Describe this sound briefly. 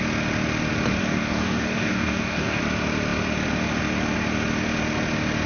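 Small engine of a hydraulic rescue-tool power pack running steadily.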